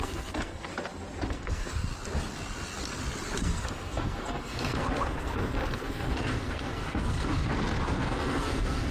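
Mountain bike riding a rocky dirt singletrack: tyres rolling over dirt and rock, the bike rattling with many sharp knocks, and wind rumbling on the microphone that grows louder near the end.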